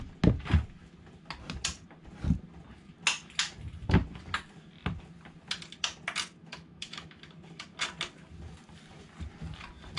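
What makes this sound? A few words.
hand tools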